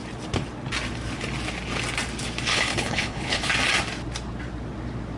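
Plastic wrap (cling film) crinkling and crackling as it is peeled open from a slab of chilled scone dough, in irregular rustles that are loudest about three and a half seconds in, after a single tap near the start.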